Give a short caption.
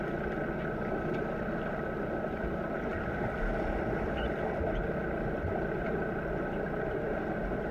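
Underwater pool sound picked up by a submerged camera: a steady mechanical hum with a couple of faint high tones, and a few short low thumps.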